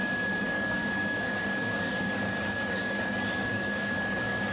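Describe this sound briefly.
Filtered rainwater rushing steadily through a PVC pipe and pouring down into a borewell casing, recharging the borewell. It is a continuous watery rush with a thin, steady high-pitched tone running through it.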